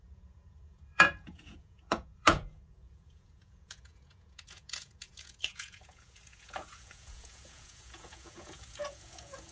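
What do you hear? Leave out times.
A few sharp knocks of a dish being handled.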